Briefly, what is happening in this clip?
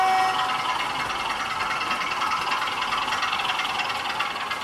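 OO-gauge model freight trains running on the layout's track: the steady whirr of the locomotive motors and the rattle of the wagon wheels on the rails.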